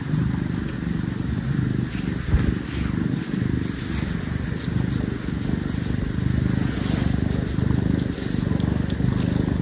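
Big, low purr of a long-haired orange domestic cat being scratched under the chin, swelling and dipping with each breath. A brief knock about a quarter of the way in.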